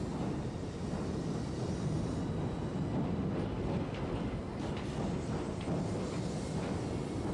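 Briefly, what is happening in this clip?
Tobu limited express Ryōmō train crossing a steel railway bridge close by.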